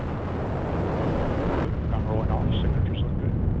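Steady low rumble of the Atlas V rocket's engines and solid rocket boosters during ascent. Faint launch-commentary voices come in over it in the second half, after a click about two seconds in.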